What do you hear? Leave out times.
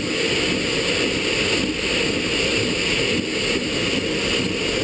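Loud, steady cab noise on the footplate of LNER K4 three-cylinder steam locomotive No. 61994: firebox, exhaust and running gear together.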